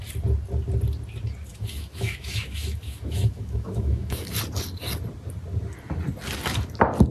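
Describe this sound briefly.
Irregular rubbing and scraping strokes.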